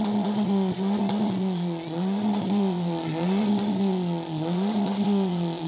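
Volkswagen Golf cabriolet's engine revved hard through its tuned exhaust, the pitch climbing and dropping in about five repeated rev blips, roughly one a second, then falling back toward idle near the end; the engine is being revved for an exhaust sound-level (decibel) test at the tailpipe.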